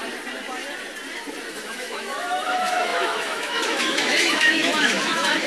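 Indistinct chatter of a group of people talking at once, growing somewhat louder in the second half.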